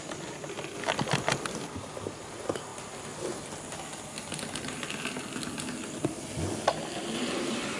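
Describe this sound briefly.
HO-scale KATO EF81 model electric locomotive running on sectional track: a steady whirr of motor and wheels.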